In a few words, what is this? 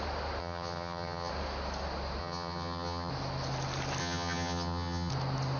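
vehicle engine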